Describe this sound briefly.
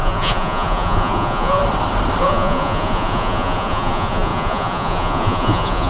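Steady low background noise of open country.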